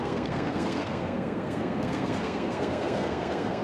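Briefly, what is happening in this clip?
Many New Year's fireworks going off at once: a steady, unbroken din of overlapping bangs, pops and crackles.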